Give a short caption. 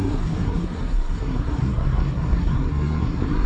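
In-cabin sound of a Kia Rio's 1.2-litre four-cylinder petrol engine and tyres on the road in city driving.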